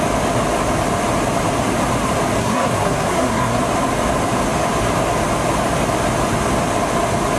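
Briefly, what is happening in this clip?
Steady in-flight drone of a KC-135 Stratotanker heard from inside the aircraft: engine and airflow noise with a constant hum that does not change.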